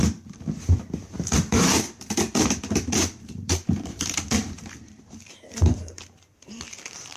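Packing tape being ripped off a cardboard box and the box and its paper handled: a busy run of tearing and crinkling noises, loudest about two seconds in, thinning out later, with a sharp knock of cardboard near six seconds.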